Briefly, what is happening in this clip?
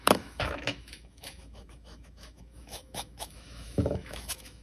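Coloured pencil scratching across drawing paper and a hand rubbing over the sheet, in soft stretches with scattered light taps.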